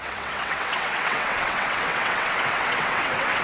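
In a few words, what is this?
audience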